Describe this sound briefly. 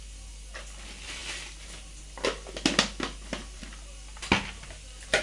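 Plastic bag crinkling and cashew nuts rattling and clicking as they are dropped by the handful into a jar, in scattered short bursts with a few sharper clicks.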